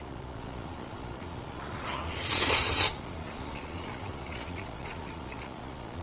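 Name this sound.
hiss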